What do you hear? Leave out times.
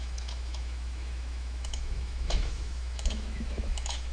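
A few scattered computer mouse clicks over a steady low hum.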